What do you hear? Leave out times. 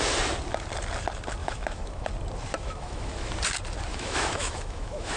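Plastic bag of groundbait rustling as it is handled by hand.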